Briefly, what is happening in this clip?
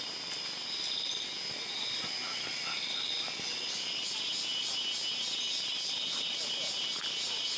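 Insects calling in a steady high chorus.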